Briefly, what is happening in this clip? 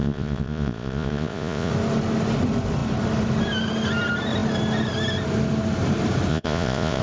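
A bus engine running with road and wind noise inside a moving bus.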